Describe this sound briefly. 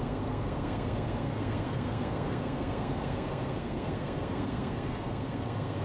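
Steady road and engine noise heard inside the cabin of a 2003 Acura MDX cruising at highway speed: an even, low rumble of tyres and drivetrain.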